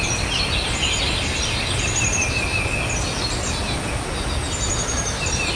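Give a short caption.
Many small birds chirping and twittering in fast, overlapping trills.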